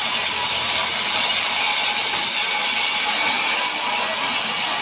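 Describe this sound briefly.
Sawmill's vertical band saw running and cutting wood as a log and slabs are fed through the blade, a steady, high-pitched noise.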